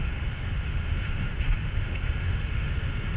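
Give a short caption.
Electric mountain bike with a Bafang BBS-02 mid-drive motor riding along a street: wind noise on the microphone and tyre rumble grow steadily louder as it gathers speed, over a faint steady whine.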